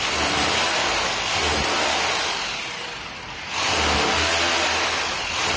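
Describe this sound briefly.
A 2-26 rotary hammer drill hammering into a plastered brick wall.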